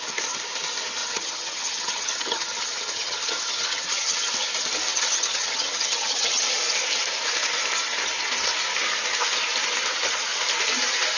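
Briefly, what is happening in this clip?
Raw chicken pieces sizzling in hot oil with browned onion, ginger and garlic as they are laid into the pot: a steady hiss with small crackles, swelling a little as more pieces go in.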